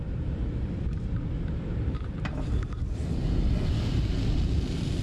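Wind buffeting the microphone with a steady low rumble, and a sharp click at the start. About two and a half seconds in, butter dropped into a hot non-stick frying pan on a portable gas stove starts sizzling, a hiss that carries on under the wind.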